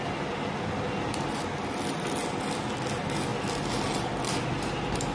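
Snap-off utility knife blade scoring and slicing through a thin wooden sheet, heard as short scratchy cutting strokes and small clicks over a steady background hum.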